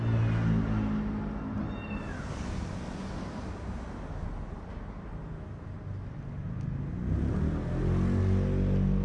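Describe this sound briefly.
Domestic tabby cat making low, drawn-out calls beside a dog while it eats.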